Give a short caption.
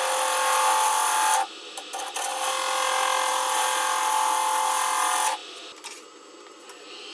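A turning tool cutting a spinning segmented wood vase blank on a lathe.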